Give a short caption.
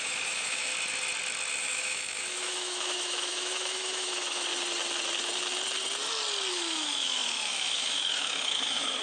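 Angle grinder with a cut-off wheel parting titanium bar that spins in a lathe.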